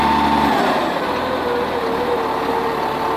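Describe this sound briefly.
Diesel engine of a PLS 820 20-ton hydraulic mobile crane running steadily at idle.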